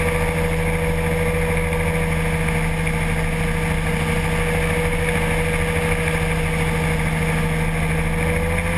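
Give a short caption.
Kolb ultralight aircraft's engine and propeller running steadily in flight, with wind rush over the airframe.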